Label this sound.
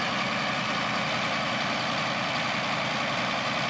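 tractor engine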